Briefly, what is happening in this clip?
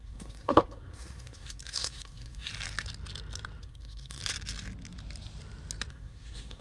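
Kitchen handling noise during food preparation: irregular tearing and crinkling with a few sharp knocks.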